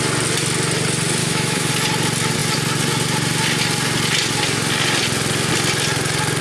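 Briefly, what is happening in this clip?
Gravely Pro 12 walk-behind tractor's engine running steadily under load while its brush-mower deck cuts through brush and vines, with sharp cracks now and then as stems and twigs hit the blade.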